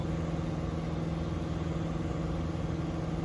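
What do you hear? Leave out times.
Piper Super Cub's four-cylinder engine and propeller droning steadily in cruise flight, heard from inside the cockpit.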